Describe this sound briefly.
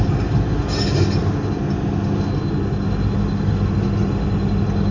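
Diesel excavator running with a steady low rumble as it demolishes a building.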